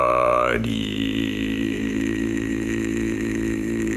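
Man singing unaccompanied: a held note with vibrato breaks off about a second in, and a long, low, steady note follows in his voice.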